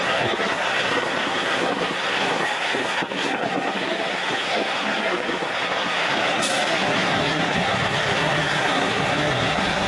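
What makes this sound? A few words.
truck engine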